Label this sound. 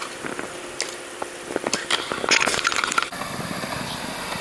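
skateboard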